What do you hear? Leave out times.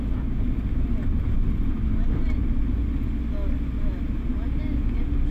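Steady low rumble of a vehicle driving, heard from inside the cabin, with faint voices underneath.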